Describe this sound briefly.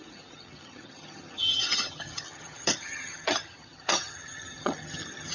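Sharp knocks and clinks of a metal hoe blade and its wooden handle being knocked together and against the ground while the handle is fitted.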